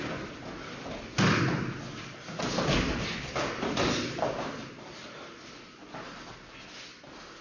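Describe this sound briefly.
Kickboxing sparring.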